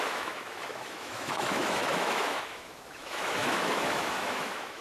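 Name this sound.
rushing noise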